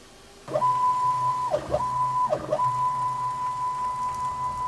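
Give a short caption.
Stepper motor of a DIY CNC Z axis driving its RM1605 ball screw: a steady high whine that briefly drops in pitch and climbs back each time the carriage slows and reverses, several times.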